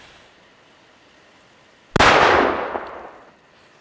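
A single bang from a Metal Ship Class III firecracker buried deep in snow. It goes off suddenly about two seconds in and dies away over about a second.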